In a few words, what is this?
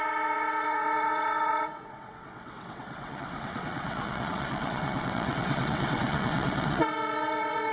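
diesel train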